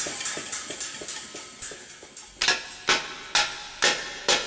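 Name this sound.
metal pot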